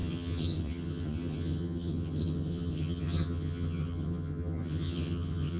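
Outdoor lake ambience: birds chirping now and then over a steady low rumble.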